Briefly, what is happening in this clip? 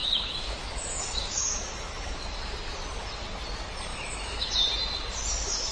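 Small birds chirping in short, scattered high calls over a steady outdoor hiss.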